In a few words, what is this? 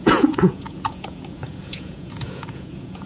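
cough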